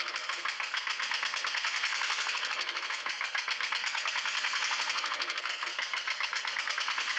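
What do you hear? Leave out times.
Small DC motor driving a miniature homemade flour mill through a rubber-band belt, running steadily with a fast rattling buzz as the mill grinds grain into flour.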